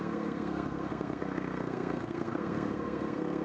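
Pit bike's small engine running steadily under way as it rides down the street, its note briefly wavering about halfway through.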